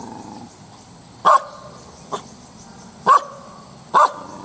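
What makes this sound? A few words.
dog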